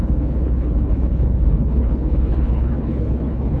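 Steady low rumble of engine and road noise inside a van's cab while driving.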